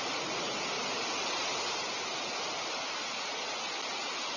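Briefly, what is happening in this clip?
New Shepard booster's BE-3 hydrogen-oxygen rocket engine firing during the landing burn.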